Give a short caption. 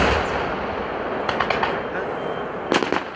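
Aerial fireworks bursting overhead.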